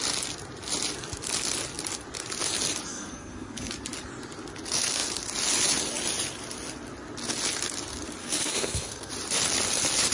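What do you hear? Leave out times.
Clear plastic wrapping on stuffed toys crinkling in irregular bursts as a hand presses and shifts the bagged toys.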